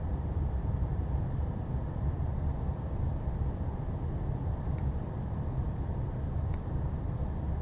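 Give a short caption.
Steady rumbling flight-deck noise of an Airbus A320 descending on approach.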